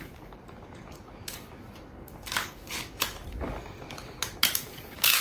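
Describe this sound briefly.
Plastic clicking and clattering of Infinity Nado spinning tops and their launcher handles.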